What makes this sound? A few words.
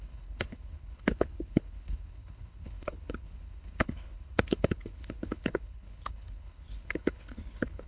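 keyboard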